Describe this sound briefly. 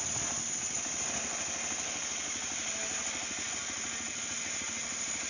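Homemade diesel-powered mobile circular sawmill running, its diesel engine driving a circular saw blade that rips a log lengthwise.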